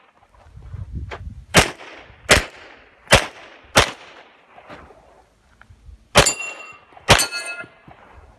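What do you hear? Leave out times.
Pistol fire during a competition stage.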